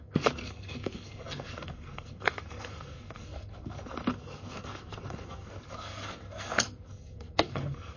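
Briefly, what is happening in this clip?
A cardboard product box and its paper packaging being handled and opened: scattered taps, scrapes and rustles, with tearing of cardboard and paper.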